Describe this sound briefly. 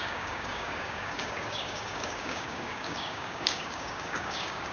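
Steady rain falling, with a crowd of sparrows chirping over it in many short, scattered chirps.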